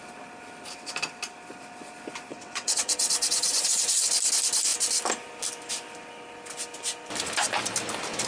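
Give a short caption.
A paintbrush scrubbing paint onto pine boards.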